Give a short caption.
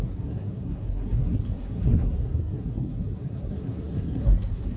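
Inside a car driving on a wet road in rain: a steady low rumble of tyres and engine with rain on the body, broken by a few short thumps.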